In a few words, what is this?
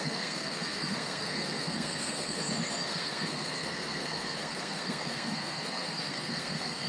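birds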